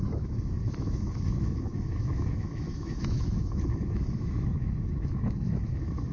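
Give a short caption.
Wind rumbling over the microphone of a camera riding with a cyclocross bike in a race, with a few sharp clicks from the bike.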